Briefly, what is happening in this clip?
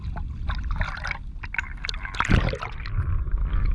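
Muffled underwater water noise heard through a GoPro's waterproof housing as a snorkeler swims: a steady low rush of moving water, with a few sudden knocks and gurgles and brief drops in level.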